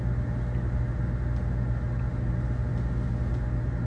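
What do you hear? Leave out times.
Steady low hum with an even hiss of room background noise, and a few faint, short clicks.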